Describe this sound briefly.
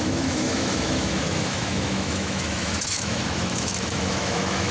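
Steady low mechanical hum, like a running vehicle engine or nearby road traffic.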